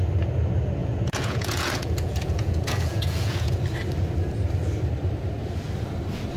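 Plastic wrapping of a vacuum-packed udon noodle block crinkling and tearing open, loudest about two seconds in, with a smaller crackle a second later, over a steady low rumble.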